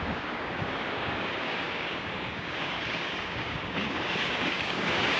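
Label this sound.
sea waves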